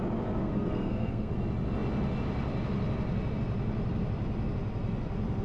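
Steady drone of an International ProStar semi-truck's diesel engine and road noise, heard from inside the cab while driving, with no change in pitch or level.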